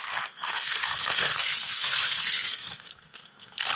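Leafy branches rustling and crackling right against the microphone as they are pushed aside. The sound is dense for the first three seconds, then thins to scattered crackles.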